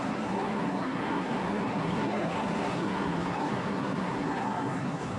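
Steady road traffic noise from cars and buses passing on a busy city street.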